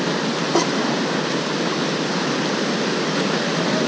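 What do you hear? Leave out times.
River rapids rushing past a whitewater kayak, a loud, steady wash of moving water close to the boat.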